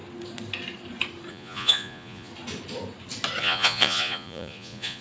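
Metal kitchenware clinking: a few scattered sharp clinks, then a busier run of ringing clinks about three and a half to four seconds in.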